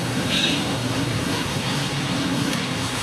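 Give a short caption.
A few short, high animal chirps over steady outdoor background noise.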